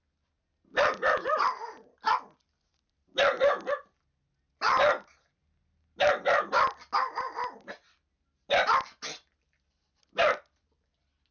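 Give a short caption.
A small young dog barking in a guarding, alarm way at someone in the yard.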